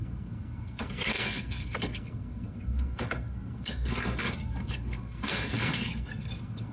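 Fireworks going off: a series of sharp bangs and crackles, irregularly spaced and loudest about five and a half seconds in, over a steady low rumble.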